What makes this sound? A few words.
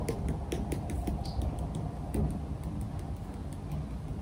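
plastic bottle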